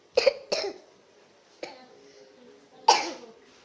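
A person gives short, sharp cough-like bursts from the throat: two close together about half a second in, and a louder one about three seconds in, with a faint click between them.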